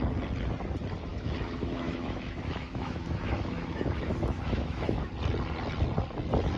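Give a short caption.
Light propeller aeroplane flying past.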